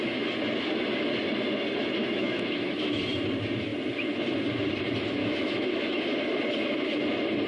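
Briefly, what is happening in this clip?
HO scale model freight cars rolling past on the layout track: a steady rolling rumble of small metal wheels on rail, with light clicks here and there.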